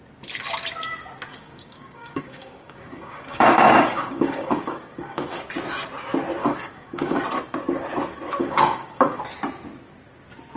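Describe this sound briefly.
Water poured into a hot kadhai of masala and potatoes hisses and sizzles.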